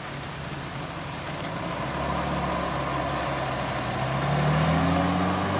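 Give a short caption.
BMW E24 6 Series coupé's straight-six accelerating away on a wet road, its pitch rising in several steps through the gears, with tyre hiss on the wet surface. Later the engines of the next cars in line run steadily as they roll up.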